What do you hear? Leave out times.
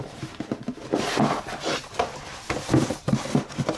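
Cardboard box and plastic packaging handled close up: box flaps opening and scraping, plastic crinkling, and items picked up and set down with frequent sharp taps and rustles.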